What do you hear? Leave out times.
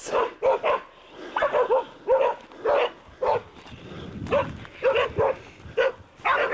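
Pig-hunting dogs barking in a rapid, irregular string of short barks as they hold a wild boar at bay.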